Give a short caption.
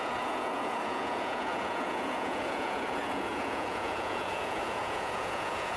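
Container freight wagons rolling past at speed: a loud, steady rumble and clatter of steel wheels on the rails, with a thin steady whine running through it.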